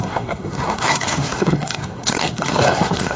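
Cardboard card box being pried and torn open by hand: scattered crinkles and snaps from the flap and its wrapping, the sharpest snap about a second in and another cluster near the end.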